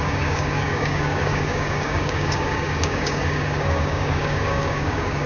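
A metal spoon stirring cornstarch slurry in a ceramic bowl, clinking sharply against the bowl twice, about three seconds apart, over a steady low hum.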